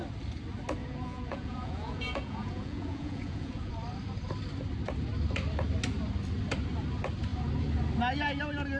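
Heavy steel cleaver chopping fish on a wooden log block: about nine sharp chops, three spaced out early and then a quicker run of them in the middle.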